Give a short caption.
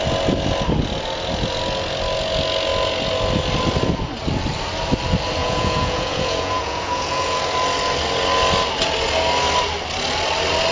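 A steady mechanical hum with several steady tones that dip briefly in pitch a few times, mixed with irregular low rumbling.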